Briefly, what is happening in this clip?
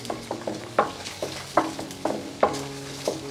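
Thin layer of beaten egg frying in a pan on high heat, sizzling steadily with many small crackling pops.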